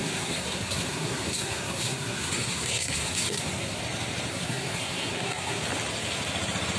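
Dry cat kibble poured from a plastic container, pattering and skittering onto concrete in a few short bursts between about one and a half and three and a half seconds in, ending with a sharp click. A steady low rumble runs underneath.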